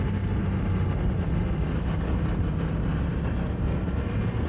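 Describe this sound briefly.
2018 Honda Africa Twin Adventure Sports' parallel-twin engine running under way.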